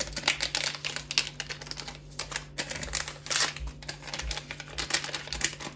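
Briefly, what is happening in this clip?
Small paper sachets of baking powder being handled and shaken out over a mixing bowl: crisp paper rustling and crinkling with many irregular light clicks and taps.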